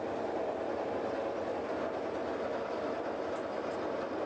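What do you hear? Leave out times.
Loud, steady running noise inside a diesel locomotive's cab while it is under way.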